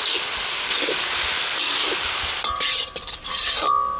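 Onion-tomato masala with spice powders sizzling in a hot black kadai while a steel ladle stirs and scrapes through it. After about two and a half seconds the sizzle drops and two short high tones sound.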